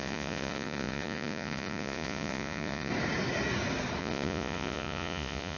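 Rake of maroon-and-cream passenger coaches rolling past on the track in a steady rumble that slowly fades as the rear of the train draws away.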